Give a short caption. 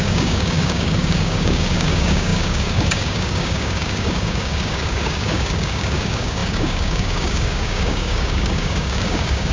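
Heavy rain falling on a moving car, heard from inside the cabin, over a low steady hum of engine and road noise as it drives through wet, flooded road.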